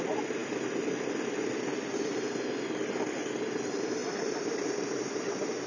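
JPT 100 W MOPA fiber laser engraving machine running steadily while it deep-engraves and cuts out a metal pendant. It makes a constant hum with a thin high hiss, with no breaks or changes.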